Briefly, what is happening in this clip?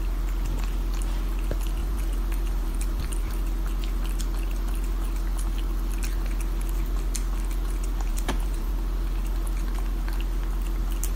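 A cat eating raw minced meat from a glass bowl: soft chewing and licking with scattered small clicks, over a steady low hum.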